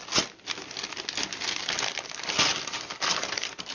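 Clear plastic bags around plastic model-kit parts sprues crinkling and crackling as they are handled, a continuous run of crackles.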